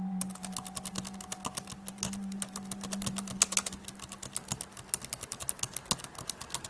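Rapid, irregular typing on a computer keyboard, starting about half a second in, over a low steady hum that stops a little past halfway.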